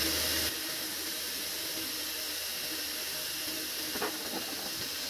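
Steady background hiss, dropping slightly in level about half a second in, with two faint taps about four and four and a half seconds in.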